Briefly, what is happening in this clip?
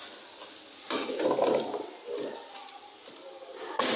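Wooden spatula stirring a thick potato-and-egg mixture in an aluminium pot, scraping along the metal.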